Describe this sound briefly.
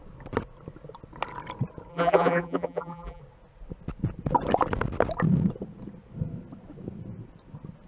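Underwater sound from a spearfisher's camera: irregular clicks and knocks of the speargun and gear being handled, with a few longer bursts of gurgling water.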